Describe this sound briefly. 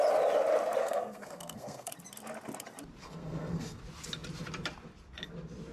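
Socket ratchet clicking in rapid runs as a car's wheel nuts are wound on and tightened.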